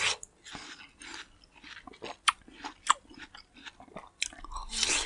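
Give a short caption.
Close-miked chewing of juicy fresh fruit, watermelon dipped in yogurt among it, full of wet smacks and clicks.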